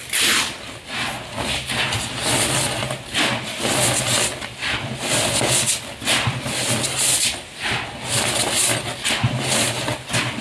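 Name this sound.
gym chalk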